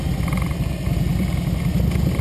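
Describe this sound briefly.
Motorcycle engine running while riding, with steady wind rush.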